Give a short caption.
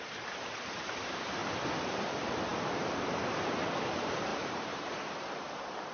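Ocean surf.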